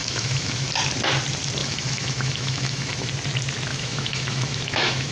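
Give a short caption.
Yeast-dough beignets frying in hot oil in a pan: a soft, steady sizzle with fine scattered crackles.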